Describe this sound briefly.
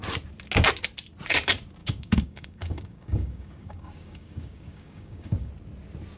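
Duct tape being pulled off the roll in short rips and wrapped around the joint between a tin can and a plastic traffic cone to seal it airtight. A few dull knocks follow as the taped can and cone are handled.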